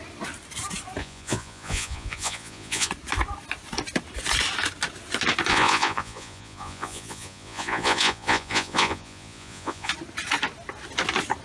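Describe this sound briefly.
Hands unpacking a cardboard box: irregular rustling and scraping of cardboard flaps and foam packing, with light clicks and clinks as the metal pipe clamp, power adapter and motor unit are lifted out and set down.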